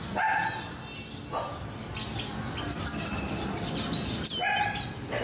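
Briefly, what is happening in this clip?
A dog barking in short, sharp barks, about a dozen.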